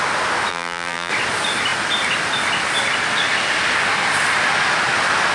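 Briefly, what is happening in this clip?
Outdoor background noise.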